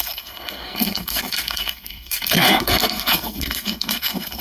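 Foil wrapper of a Pokémon card booster pack crinkling as it is pinched and torn open by hand, with one louder rip about halfway through.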